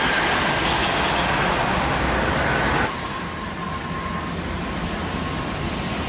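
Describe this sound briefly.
Coaches and highway traffic going by on a wet toll road: a steady hiss of tyres on wet asphalt and a heavy low engine rumble as a large coach passes.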